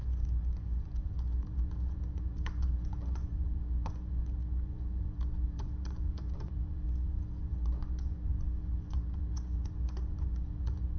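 Typing on a computer keyboard: irregular key clicks, sometimes in quick runs, over a steady low hum.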